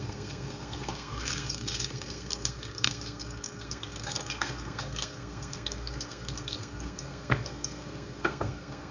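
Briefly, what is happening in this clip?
Tortilla sizzling in a thin layer of hot oil in a stainless steel frying pan, a steady hiss with scattered crackles and clicks; the tortilla is only being softened in the oil, not browned.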